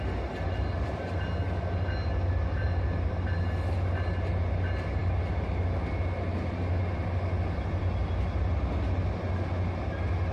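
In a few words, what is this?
diesel locomotive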